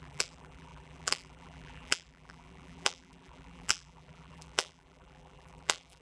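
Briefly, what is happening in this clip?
Pressure flaking a Texas tab chert blade edge with a copper-tipped pressure flaker.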